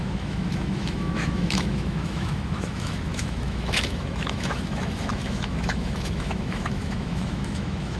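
Dogs playing in and around a plastic kiddie pool: scattered small splashes, paw steps and clicks, the sharpest about three and a half seconds in, over a steady low background rumble.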